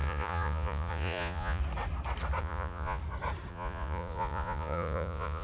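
A pit bull panting with her tongue out, over a steady low rumble.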